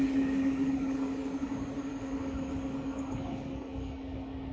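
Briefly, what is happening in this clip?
TGV Atlantique high-speed trainset receding after passing at speed.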